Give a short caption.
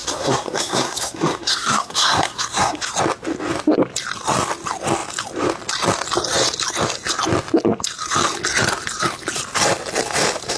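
Shaved ice crunching as it is bitten and chewed close to a clip-on microphone, a dense run of crunches with no break.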